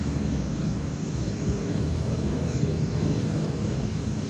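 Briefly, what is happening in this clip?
A steady low rumbling noise that grows slightly louder.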